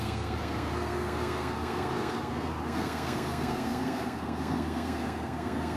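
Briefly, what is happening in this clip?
Heavy trucks passing on a highway.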